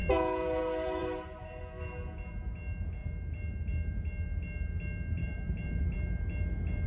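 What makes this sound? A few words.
train horn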